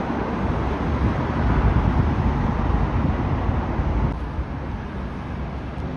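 Steady low vehicle rumble with wind buffeting the microphone. About four seconds in it cuts to quieter street traffic.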